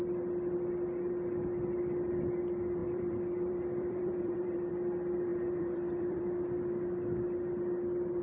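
Steady machine hum: one constant tone over a low rumble, unchanging in pitch or level, with a brief hiss near the end.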